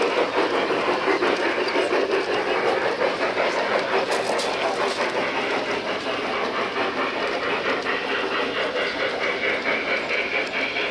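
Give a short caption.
Large-scale garden railway model steam locomotive and train running along the track: a steady dense clatter of wheels over the rails, slowly fading.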